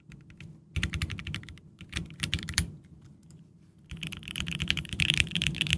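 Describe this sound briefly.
Typing on a Think6.5 V2 aluminum-case mechanical keyboard with lubed, filmed Mauve linear switches and PBT keycaps. Separate key presses come first.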